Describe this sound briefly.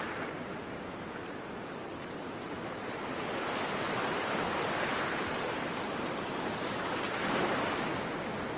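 Small ocean waves breaking over rocks and washing up a sandy beach.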